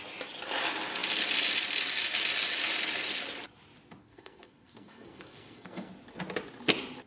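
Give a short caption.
Coffee-making in a small kitchen.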